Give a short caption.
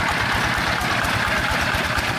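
Two-wheel hand tractor's single-cylinder Yanmar diesel engine running steadily with a fast, even chug while the machine works a flooded rice paddy on iron cage wheels.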